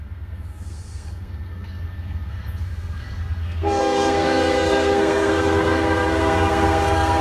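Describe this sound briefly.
Potash freight train's diesel locomotives approaching at speed, a low rumble that builds steadily louder.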